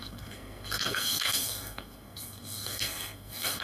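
Sheet of paper rustling and crinkling faintly as it is folded and creased by hand, in a few short scratchy bursts: about a second in, around three seconds, and again near the end.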